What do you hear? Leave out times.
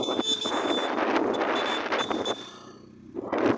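Wind rushing over the microphone of a moving motor two-wheeler on the road, with the ride's road and engine noise underneath.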